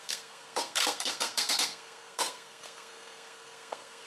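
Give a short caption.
Scattered clinks, knocks and scrapes of kitchenware being handled on a stone counter: a steel spoon, a stainless steel colander and a plastic bowl as boiled vegetables are moved between them.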